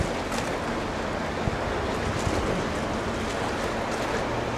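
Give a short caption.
Steady outdoor rushing noise of wind on the microphone, with a faint low engine hum underneath.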